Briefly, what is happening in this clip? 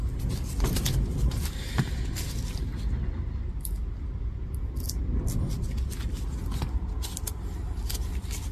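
Light clicks and taps of 18650 lithium-ion cells and their ring insulators being handled on a workbench.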